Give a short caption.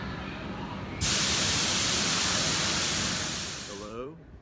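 Heathrow Express electric train at the platform with a steady low hum.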